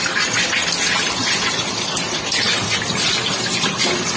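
Starchy liquid pressed from grated potatoes being poured into a cup: a continuous splashing trickle.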